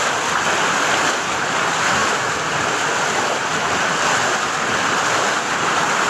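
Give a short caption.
Water pouring and splashing through the buckets of a turning steel waterwheel, a loud, steady rushing.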